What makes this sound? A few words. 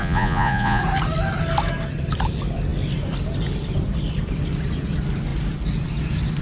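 rooster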